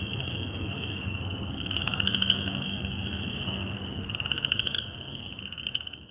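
A chorus of chorus frogs trilling steadily, with a nearer frog's louder trills standing out twice, about one and a half seconds in and about four and a half seconds in. The chorus fades out near the end.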